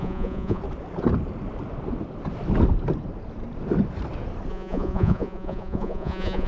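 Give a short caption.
Wind buffeting the microphone over choppy sea, with waves slapping irregularly against a fishing kayak's hull.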